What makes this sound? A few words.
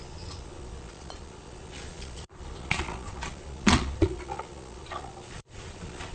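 liquid pouring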